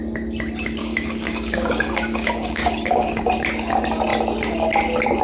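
Rosé wine being poured from a glass bottle into a stemmed wine glass: splashing and trickling that grows louder and busier from about one and a half seconds in.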